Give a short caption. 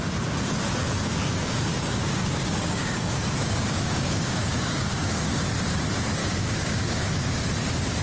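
Loud, steady rush of river rapids, white water tumbling over rocks.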